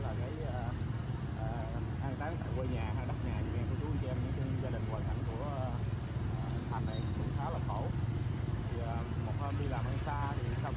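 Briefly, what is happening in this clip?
Motorbike engines running steadily at low speed, with voices talking indistinctly over them throughout.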